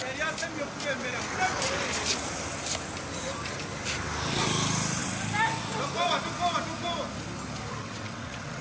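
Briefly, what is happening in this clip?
Street sound of a group run.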